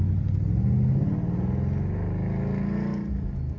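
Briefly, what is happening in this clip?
2016 Ford Mustang GT's 5.0-litre V8 engine revving loudly, its note climbing and falling.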